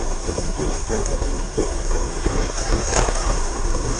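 Home-built electric snowboard with a 3D-printed tread drive creeping forward over snow: dense, irregular crunching and scraping of board and tread in the snow, over a steady low rumble.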